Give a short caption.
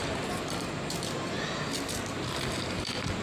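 Oreo biscuits being crushed by hand in a bowl: faint, irregular crunching and snapping.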